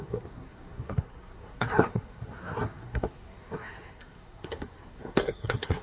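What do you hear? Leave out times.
Hand tools clicking, knocking and scraping against a chainsaw being taken apart.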